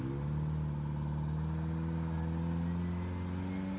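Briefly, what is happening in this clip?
Nissan Figaro's small turbocharged four-cylinder engine pulling away.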